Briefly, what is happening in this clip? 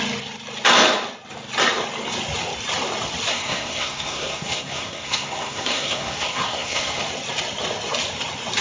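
Steady rush of water in a swimming flume's current, broken by the irregular splashing of a swimmer's freestyle arm strokes.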